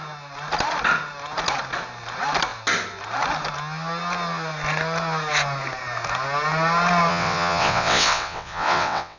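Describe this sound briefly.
An engine revving up and down again and again, with many sharp clicks and knocks throughout. It falls away briefly a few times.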